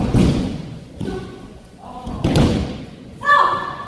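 Heavy thuds of bodies and feet hitting tatami mats during aikido throws and falls, two main impacts about a second and a half apart. A short shout comes near the end.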